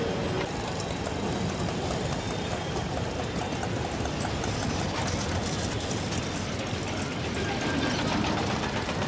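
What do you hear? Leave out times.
Dense city road traffic: buses, auto-rickshaws and motorbikes running past in a steady, loud din, with horns sounding now and then.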